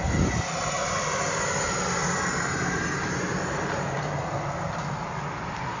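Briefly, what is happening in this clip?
An engine running steadily, a low hum under a hissing rush.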